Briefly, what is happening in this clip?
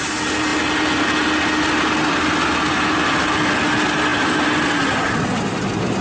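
Howo three-axle dump truck's diesel engine running at raised, steady revs while the bed is tipped and the load of sand pours out.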